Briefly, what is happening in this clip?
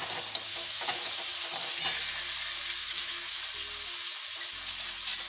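Freshly added chopped tomatoes and onions sizzling in hot oil in a deep kadai.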